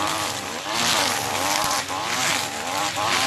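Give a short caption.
Two two-stroke backpack brush cutters, a Stihl FR 480 and one with a Kawasaki TJ53 engine, running together. Their engine pitch rises and falls as the nylon line cuts through brambles and thorny scrub.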